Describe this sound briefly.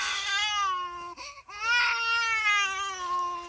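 Baby crying: three long wails with short breaths between them.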